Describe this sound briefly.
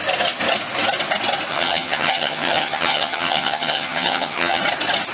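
Grumman TBF Avenger's 14-cylinder Wright R-2600 radial engine running at idle on the ground, a steady rapid beat of firing pulses with the propeller turning.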